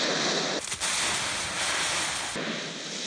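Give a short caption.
Dry fallen leaves rustling and crunching as a dog leaps into and digs through a leaf pile, in several surges with sharp crackles.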